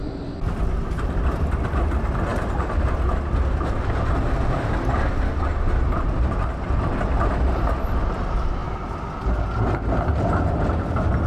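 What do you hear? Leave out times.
Melbourne electric trams running past on street tracks, with the steady noise of wheels on rail and motors. The sound changes abruptly a few times.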